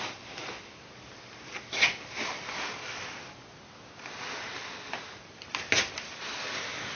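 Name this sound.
slipper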